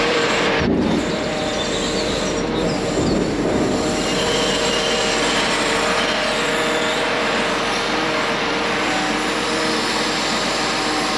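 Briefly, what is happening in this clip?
Log-loading machine at work, a steady mechanical running noise.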